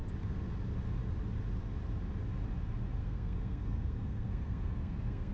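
Inside the cab of a 1997 Ford F-350 on the move: its 7.3-litre Power Stroke turbo-diesel V8 running steadily under way, mixed with tyre and road rumble. The sound holds an even level.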